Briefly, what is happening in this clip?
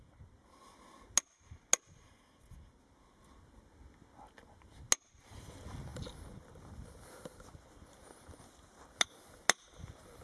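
Hammer striking a steel chisel to cut a notch into a wooden fence post for a stay.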